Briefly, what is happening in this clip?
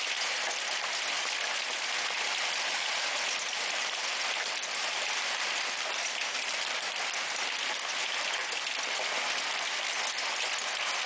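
Small hailstones falling steadily onto a wooden deck and a glass-topped patio table: a dense, even clatter of countless tiny impacts that does not let up.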